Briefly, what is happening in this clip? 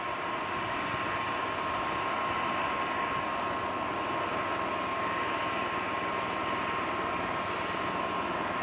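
De Havilland Canada Dash 8-200's Pratt & Whitney Canada PW123 turboprops running at ground idle: a steady high whine over a broad propeller and engine rush.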